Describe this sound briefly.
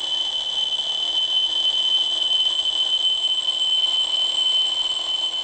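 The bell alarm of a Westclox Big Ben Classic 1964-reproduction quartz alarm clock ringing steadily without a break, a high metallic ring.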